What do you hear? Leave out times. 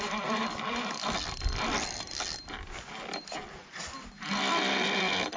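Spinning fishing reel being cranked, a continuous mechanical whirring of its gears while a hooked fish is reeled in.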